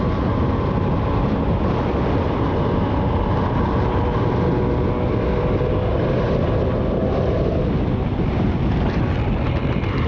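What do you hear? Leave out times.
Vehicle engine running steadily at road speed under heavy wind buffeting on the microphone.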